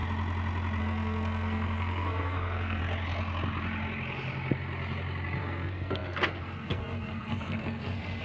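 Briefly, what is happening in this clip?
Tracked hydraulic excavator's diesel engine running steadily, its pitch and load shifting a few times, with several sharp knocks over the hum.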